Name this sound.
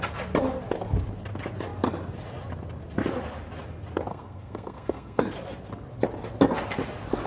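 footsteps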